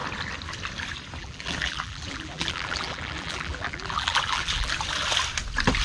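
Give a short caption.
Footsteps squelching in wet mud and a hooked rod prodding the mud and dead leaves.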